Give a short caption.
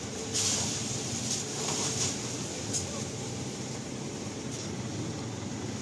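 Steady rumble and street noise from a slow-moving truck, with faint voices.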